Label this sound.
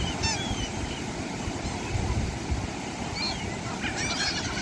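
gull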